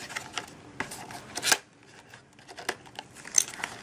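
Cardboard box being opened by hand: flaps and an inner cardboard tray rubbing and scraping, with sharp taps and snaps, the loudest about one and a half seconds in.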